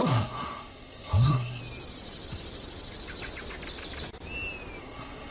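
Forest ambience with birds chirping in quick high runs and giving short falling whistled calls. A loud thump comes at the very start, and a short low sound follows about a second in.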